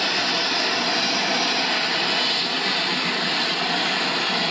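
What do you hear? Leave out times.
Eurocopter AS350 Écureuil helicopter's turbine engine running up on the pad.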